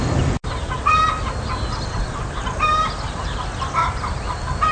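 A chicken clucking: four short calls spaced a second or two apart, over quiet background.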